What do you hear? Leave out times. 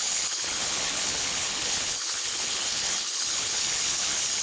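Belt grinder running, its abrasive belt grinding the edge of a thin metal plate held against it: a steady hiss over a low motor hum.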